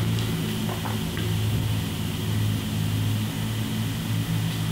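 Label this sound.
room hum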